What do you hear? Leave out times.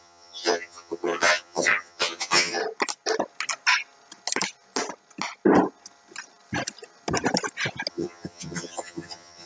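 Irregular clicking, scratching and light knocks of a tabby cat's claws scrabbling on a wall and a quilt-draped board as it climbs.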